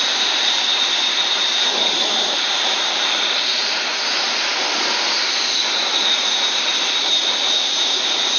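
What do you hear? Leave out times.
Oxy-acetylene torch flame hissing steadily as it heats a copper-to-steel braze joint.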